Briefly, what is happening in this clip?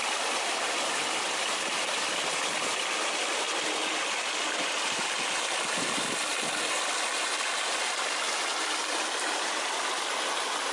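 Steady rush and splash of water spilling from a canal bywash weir's outfall over the edge of sheet piles into the canal.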